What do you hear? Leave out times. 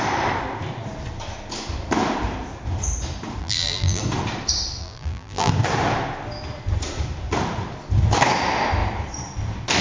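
Squash rally.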